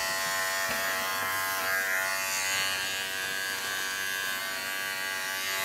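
Wahl Bravura cordless pet clipper running with a steady, even hum as it trims a Maltese's body coat.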